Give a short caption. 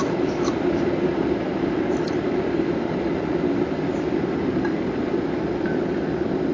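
Light clinks and taps of a Flair espresso maker's metal portafilter and plastic dosing funnel being handled on the counter.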